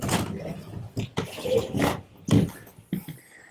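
Handling noise from a steel periscopic rifle mount: a series of sharp metal clicks and knocks as its latched, hinged cover is opened and the rifle is lifted out of the cradle. The loudest knock comes about two seconds in.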